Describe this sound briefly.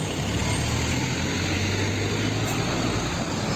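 A heavy diesel dump truck driving on the road: a steady low engine drone with tyre and road noise.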